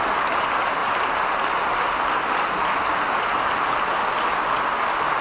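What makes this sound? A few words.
applause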